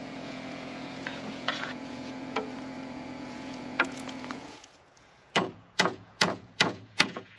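Claw hammer driving a nail through a wooden brace board into a stud: six sharp strikes at an even pace, about two and a half a second, in the second half. Before them a steady motor hum with a few light knocks stops about four and a half seconds in.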